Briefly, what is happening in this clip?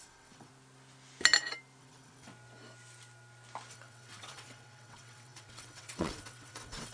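Kitchen work: pots, pans and cutlery clinking and knocking in scattered strokes, over a steady low hum.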